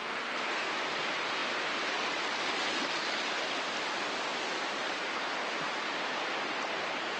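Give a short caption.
Steady rushing wash of sea surf on the shore.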